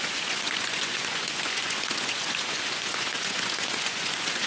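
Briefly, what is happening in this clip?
Steady rain falling, with many small sharp drop ticks scattered through it.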